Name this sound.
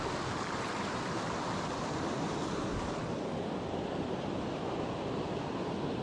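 stream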